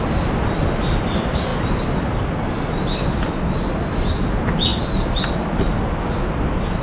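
Small birds calling with short, high chirps and brief gliding notes, repeated on and off, over a steady rushing background noise.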